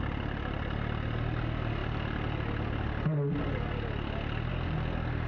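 Sonalika and Swaraj tractor diesel engines running hard under load as the two tractors pull against each other in a tug-of-war, a continuous low drone. The sound breaks off briefly a little past three seconds in, then carries on.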